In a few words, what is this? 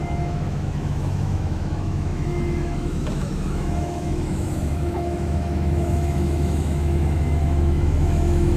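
engine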